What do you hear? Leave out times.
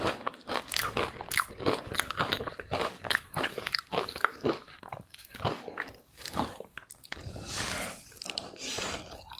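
Crunching and chewing of green-coloured freezer ice, close to a clip-on microphone: a rapid, continuous run of crisp bites and crunches.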